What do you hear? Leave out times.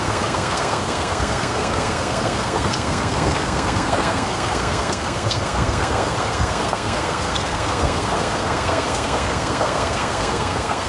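Heavy rain pouring down steadily: a dense, unbroken rushing hiss.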